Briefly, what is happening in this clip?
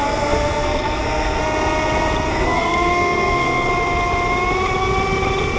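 Radio-controlled racing boat's motor heard from on board.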